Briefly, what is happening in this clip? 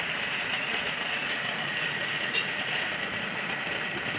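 An engine running steadily at idle, with a thin steady high tone above it.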